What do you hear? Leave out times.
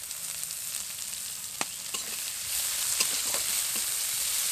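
Chopped onion sizzling as it fries in hot mustard oil in a kadai, with scattered sharp clicks of stirring.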